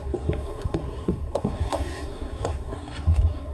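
Engine oil being poured from a large plastic jug into the bus engine's filler, heard as irregular short glugs and clicks, a few a second, over a low steady hum.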